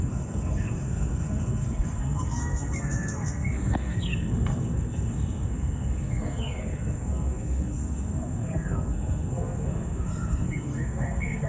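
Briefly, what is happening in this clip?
Evening outdoor ambience: a steady high-pitched insect drone, with scattered short bird chirps and several bursts of rapid ticking trills, over a low background rumble.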